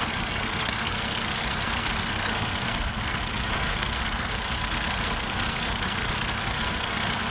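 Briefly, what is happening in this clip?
Vintage Nuffield tractor engines running steadily under load as the tractors pull ploughs through stubble.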